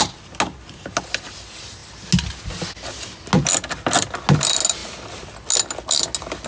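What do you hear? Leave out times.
Hand ratchet with a T45 Torx bit clicking in quick runs of strokes as bolts are backed out.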